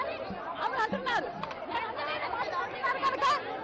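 Heated argument of several women talking loudly over one another at once.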